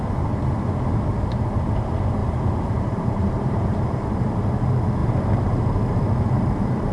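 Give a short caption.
Car cabin noise while driving on a snow- and slush-covered road: a steady low rumble of tyres and engine.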